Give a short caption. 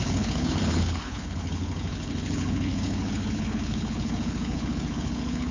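Car engine on a chassis dyno, running at steady low revs.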